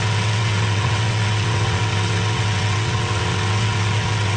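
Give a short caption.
Hot air rework station blowing on a SIM card reader to melt its solder.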